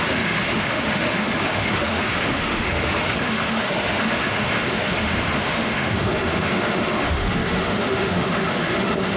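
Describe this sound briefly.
Water gushing into a cattle water trough.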